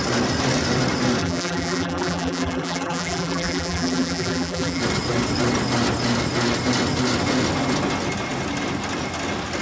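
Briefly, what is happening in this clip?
Metal lathe turning a large metal flange while a cutting tool in the toolpost cuts at its bore: a steady grinding, scraping cut over the running machine, louder in two spells.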